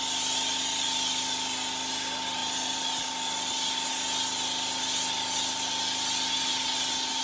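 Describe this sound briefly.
Pressure washer running steadily, its motor and pump giving a constant hum under the hiss of the lance spraying snow foam onto a van.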